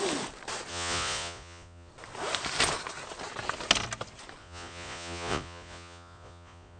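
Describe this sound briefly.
Rustling, scraping and zipping of bags and camping gear being packed into a car, with a few sharp clicks and knocks.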